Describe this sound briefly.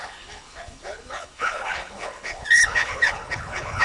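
Border collie dogs barking and yipping.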